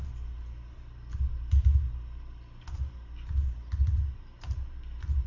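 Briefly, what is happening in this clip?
Computer keyboard being typed on in irregular clusters of keystrokes, entering values into a form, over a steady low hum.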